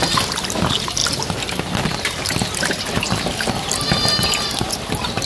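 Water splashing and dripping in a steel bowl as hands scoop up live tengra catfish fingerlings, with many small irregular splashes and water trickling off the wriggling fish.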